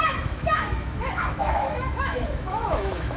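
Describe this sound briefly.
Indistinct chatter of children and adults in the background over a steady low rumble.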